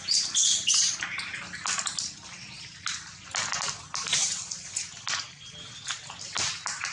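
Rain dripping through tree foliage: scattered, irregular sharp ticks of falling drops, with a short run of high chirps about half a second in.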